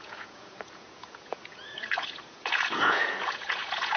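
Water sloshing and splashing, starting suddenly about two and a half seconds in after a quiet stretch with a few small clicks.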